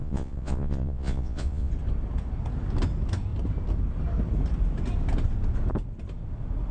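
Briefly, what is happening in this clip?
Narrow-gauge tourist train running along, heard from a passenger car: a steady low rumble with many irregular sharp clicks and clacks from the wheels and car.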